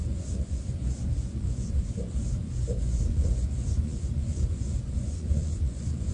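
Fingers rubbing and scratching a kitten's chin fur: a faint, soft scratching that repeats about twice a second over a low steady rumble.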